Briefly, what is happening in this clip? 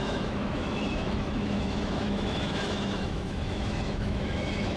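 Double-stack intermodal freight cars rolling past as the train coasts downgrade: a steady rumble of steel wheels on rail, with clicking in an even rhythm as the trucks pass over the rails.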